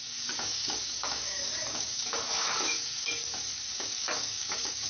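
Chopped onions and green chillies sizzling as they fry in oil in a metal pan, stirred with a metal spoon that scrapes and clicks against the pan about once a second. The sizzle drops abruptly just before the end.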